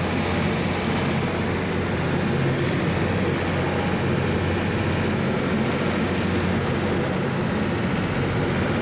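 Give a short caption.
Ferryboat under way: a steady engine drone under a broad rushing wash of water along the hull.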